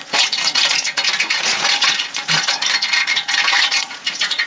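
Rapid, continuous crackling and popping from a small wood-fired stick stove burning dry spruce, with a pot of oil heating on top that is close to frying temperature.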